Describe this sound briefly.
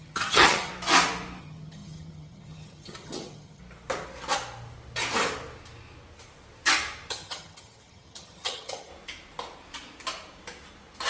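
Irregular knocks, bangs and clatters of household objects being handled, some sharp and some longer and scraping, over a faint steady low hum.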